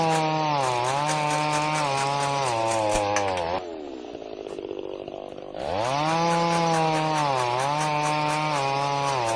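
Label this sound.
chainsaw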